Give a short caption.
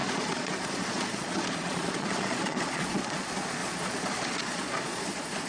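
Dog sled gliding over packed snow behind a two-dog team.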